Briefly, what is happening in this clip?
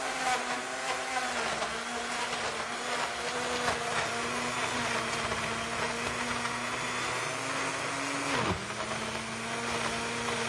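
Countertop blender running steadily as it blends frozen banana chunks and blueberries into a thick shake.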